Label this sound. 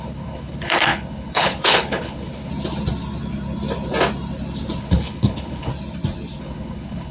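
clatter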